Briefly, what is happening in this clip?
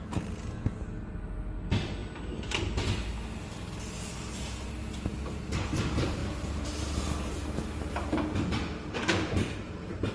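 Automated production line machinery running: a steady low hum of conveyors and motors with irregular mechanical clacks and knocks from the robotic handling stations and plastic parts trays moving along the belts.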